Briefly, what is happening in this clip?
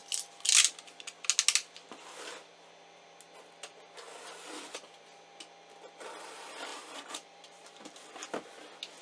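Cardboard filament boxes being handled on a wooden desk: a few sharp knocks as a box is set down and picked up, and bursts of rubbing and crinkling from the plastic wrap and cardboard. A steady low hum runs underneath.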